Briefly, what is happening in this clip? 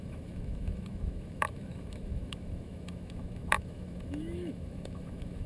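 Wind rumbling on the microphone over choppy water around a kayak.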